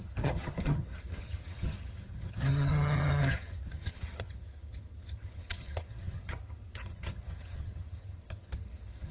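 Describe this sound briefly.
Scattered handling knocks and rustles.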